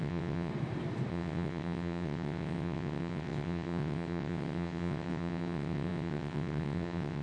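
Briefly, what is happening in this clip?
Airliner cabin noise in flight: a steady low rumble of engine and airflow heard from inside the cabin, fading in and out at the ends.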